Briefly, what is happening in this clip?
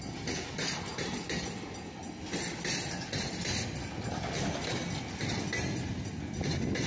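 A freight train of empty tank cars rolling past, its steel wheels clicking rhythmically over the rail joints over a low rumble, with the empty cars clanking.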